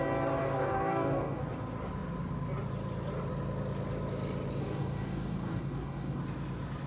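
Multi-chime air horn of an approaching CSX GE ES44AH diesel locomotive sounding a steady chord that cuts off about a second in, followed by the low, steady rumble of the approaching diesel freight train.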